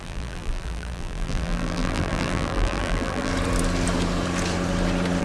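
A motorboat's engine comes in about a second in and runs at a steady pitch over the hiss of water and wind.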